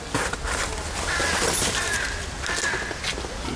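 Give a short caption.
Knocks and bumps of cardboard boxes being handled over a metal shopping cart and loaded into a car's trunk, over a low wind rumble.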